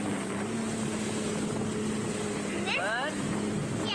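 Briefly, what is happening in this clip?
Personal watercraft (jet ski) engine running at a steady cruising speed.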